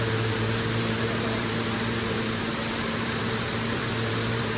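R160 subway car standing at the platform, its air-conditioning and electrical equipment running: a steady low hum with a few higher fixed tones over an even hiss.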